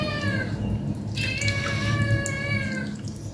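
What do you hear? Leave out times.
Domestic cat meowing repeatedly, about five faint meows.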